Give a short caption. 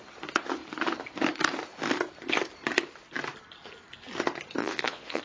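Close, irregular rustling and scraping of a goat's head and fur rubbing against a jacket and gloved hand.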